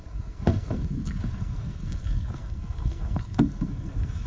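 Wind rumbling on the microphone of a kayak-mounted camera, with a few short splashes of kayak paddles dipping into the water, the sharpest about two-thirds of a second in and again about three and a half seconds in.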